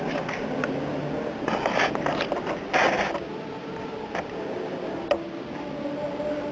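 Walkera 9g micro servos on a radio-controlled helicopter's CCPM swashplate whirring in three short bursts as the transmitter sticks are moved, with the rotor not spinning. A single sharp click comes near the end.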